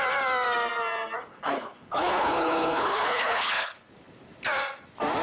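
A small child's tantrum: long wailing cries, pitch-shifted by a 'G Major' effects edit. The first wail falls in pitch, then comes a short cry, a long steady wail, and two more cries near the end, with brief gaps between them.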